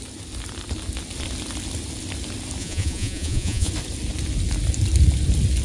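Light rain and sleet pattering, a steady fizzing hiss full of tiny ticks. A low rumble on the microphone grows louder near the end.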